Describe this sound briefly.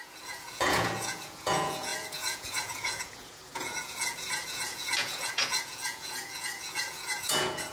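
Metal wire whisk stirring béchamel sauce in a stainless steel pot, its wires scraping and clinking against the pot, with a few louder knocks.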